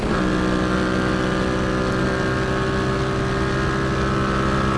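Yamaha MT-07's parallel-twin engine pulling along at a steady road speed. Its pitch dips a little shortly after the start, then holds even.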